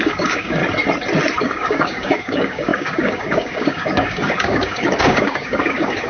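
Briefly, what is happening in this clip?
Aquarium filtration running: a steady, busy trickling and bubbling of circulating water in the tank.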